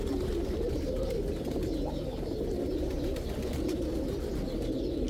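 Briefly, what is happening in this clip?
Many caged domestic pigeons cooing at once, their low coos overlapping continuously.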